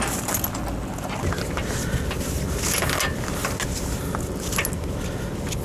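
Metal clinks and jingles from the fittings of a horse's lead rope as it is fastened to the side of a horse-drawn caravan, with a few sharp clicks, the loudest about two and a half seconds in.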